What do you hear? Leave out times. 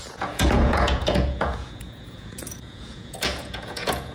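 Handling noise from a phone being carried and moved about, with a series of knocks and clatters.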